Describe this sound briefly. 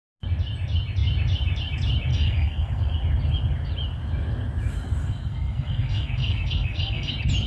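Small songbird chirping in two long runs of quick repeated notes.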